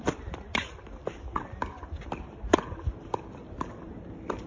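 Tennis rally on a hard court: a serve, then tennis balls struck by rackets and bouncing off the court, with quick footsteps between the shots. It comes across as a string of sharp pops, the loudest a little past the middle.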